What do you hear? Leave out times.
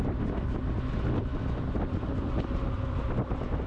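Strong gusty wind buffeting the microphone during a ride, a dense steady rumble. Underneath it is a faint whine that drifts slowly up and down in pitch.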